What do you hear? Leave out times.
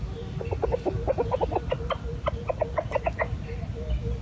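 Chicken clucking: runs of short, quick clucks coming again and again, faint, with a low steady tone underneath.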